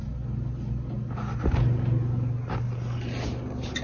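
Handling noise as the camera is picked up and moved: a sharp knock about one and a half seconds in and soft clicks and rubbing, over a steady low hum.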